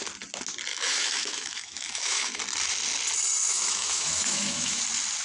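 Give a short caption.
Foil-lined plastic rice bag crinkling as it is handled.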